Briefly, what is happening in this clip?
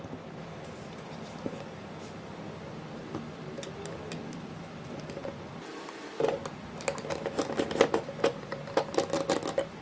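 Small clicks and rattles of a 3D-printed plastic pedal and its metal screws and nuts being handled and fitted together.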